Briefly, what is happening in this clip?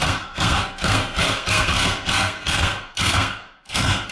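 Cordless impact driver driving a screw through a wooden board into a wall stud, in a run of short bursts.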